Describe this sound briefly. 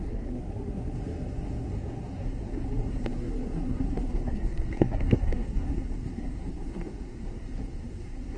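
Car engine and road noise heard inside the cabin as the car pulls away and drives.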